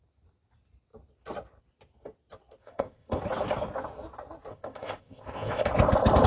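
Tecumseh four-stroke mower engine being pull-started after priming: a few light clicks, then it sputters roughly for a couple of seconds and fades. About five and a half seconds in it catches, firing faster and faster until it runs steadily.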